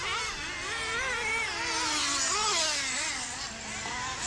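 Several two-wheel-drive nitro RC trucks racing, their small engines revving up and down in overlapping whines of different pitches. The sound grows somewhat louder around the middle.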